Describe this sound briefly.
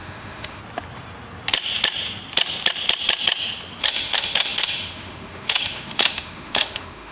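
KWA KMP9 gas blowback airsoft SMG firing, with sharp pops as the gas cycles the slide.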